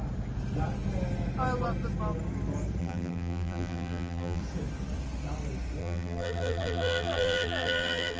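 Vintage Volkswagen buses driving slowly past in a convoy, their engines running in a steady low rumble. Several horn toots sound, one about one and a half seconds in and more in the second half, over crowd voices.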